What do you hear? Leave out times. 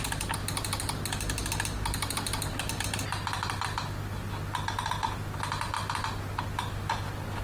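Microsoft IntelliMouse Optical's buttons clicked rapidly in runs of quick clicks, the restored switches being tested.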